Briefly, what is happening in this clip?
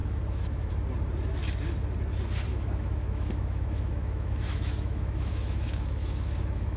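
A steady low rumble, with a few brief rustles of dry leaves and cloth underfoot.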